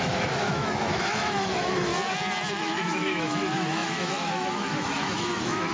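Several crosscar buggy engines revving as the cars race around a dirt track, their pitches rising and falling and overlapping.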